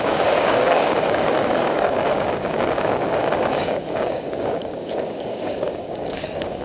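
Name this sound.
wind and skis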